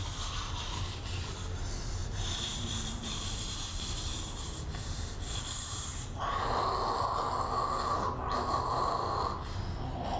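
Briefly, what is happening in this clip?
A man's harsh, rasping breaths and snorts.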